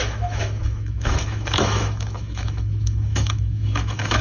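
Hands handling a cash budget binder: light clicks and plastic rustles as pages and clear zipper cash envelopes are turned. There is one sharp click about two seconds in, over a steady low hum.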